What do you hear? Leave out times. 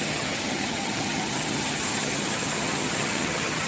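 Steady rush of a waterfall, its water pouring over rock cascades.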